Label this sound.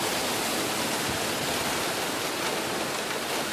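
rain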